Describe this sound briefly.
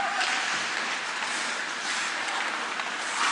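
Ice hockey play: skates scraping and carving the ice, with sharp clacks of sticks on the puck.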